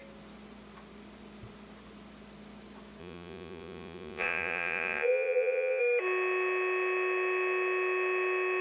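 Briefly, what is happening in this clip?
Two-tone sequential pager alert coming over a RadioShack scanner's speaker through radio hiss.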